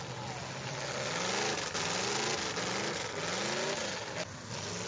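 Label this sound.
car engine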